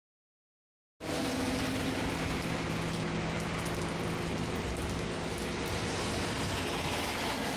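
Heavy rain pouring onto a wet road and pavement: a steady, even hiss that cuts in suddenly about a second in, with a low steady hum underneath.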